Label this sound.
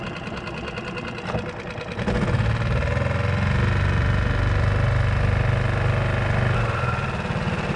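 outboard motor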